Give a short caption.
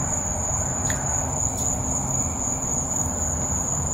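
Steady, unbroken high-pitched trilling of night insects, with faint chewing and a few small clicks underneath.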